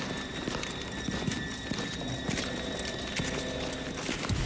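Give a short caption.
Footsteps and clanks of armoured guards on a stone floor: scattered, irregular sharp knocks over a steady low hum.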